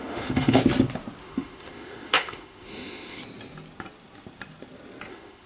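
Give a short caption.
Handling noise on a workbench: scattered small clicks and taps as fingers move solder wire and a soldering iron around a small LED driver circuit board.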